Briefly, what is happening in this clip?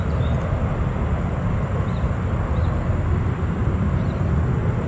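Steady low outdoor rumble.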